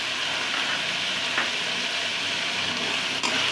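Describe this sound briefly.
Chopped onion, carrot and green beans sizzling steadily in hot oil in a kadai as they are stir-fried, with a few faint clicks of the spatula.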